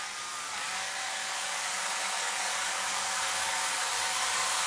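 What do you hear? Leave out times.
Motors of a homemade motion-control camera gantry driving the camera along its axes.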